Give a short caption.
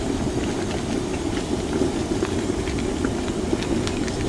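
A steel pot of water and soup boiling on a stove, bubbling and hissing steadily, with scattered light clicks and taps.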